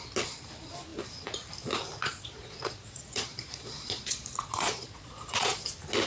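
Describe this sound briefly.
Close-up chewing of a mouthful of Astana Ideal edible clay.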